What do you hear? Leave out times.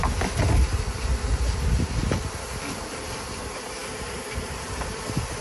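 Honey bee swarm buzzing while a plastic bucket of bees is tipped and shaken out onto the ground.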